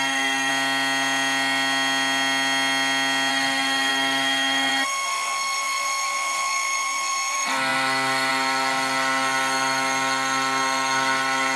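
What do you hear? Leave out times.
A steady electrical hum made of many fixed tones, like a motor or mains buzz.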